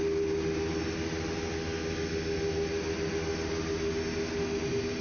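Eight-spindle CNC router cutting a wood panel: the spindles give a steady whine of several held tones over a constant rush of air from the dust extraction.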